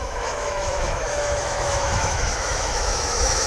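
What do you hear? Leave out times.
Electric ducted fan of an RC jet, a Wemotec 90 fan unit, whining as the model flies past.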